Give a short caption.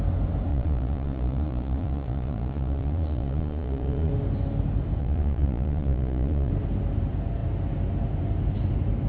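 Steady low rumble of a large container ship's engine and propeller as the ship passes close by, with faint tones coming and going above it.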